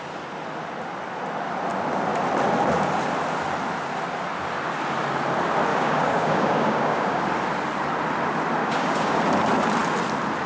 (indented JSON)
{
  "title": "Myrtle Av/Fresh Pond Rd, Queens, NY, USA - Traffic in Myrtle Av/Fresh Pond Rd",
  "date": "2022-03-12 16:50:00",
  "description": "Sounds of traffic at the intersection between Fresh Pond Road and Myrtle Avenue.",
  "latitude": "40.70",
  "longitude": "-73.89",
  "altitude": "25",
  "timezone": "America/New_York"
}